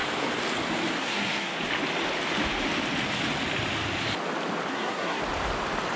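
Rushing water of the North Fork of the Virgin River flowing over rocks and small cascades in the Narrows slot canyon, a steady wash of water noise. The sound changes abruptly about four seconds in, to the shallower rush of a wide, rocky riffle.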